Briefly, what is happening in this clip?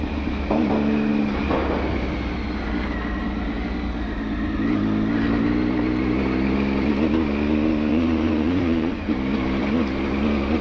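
Motorcycle engine running as the bike rides off, its pitch dropping away and coming back a few times as it changes speed, over a steady low rumble.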